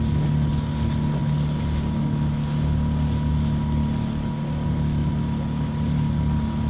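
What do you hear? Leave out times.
Motor of a Pelican Bass Raider 10E fishing boat running steadily under way, a low drone with a thin high whine over it. Water rushes past the hull and wind buffets the microphone.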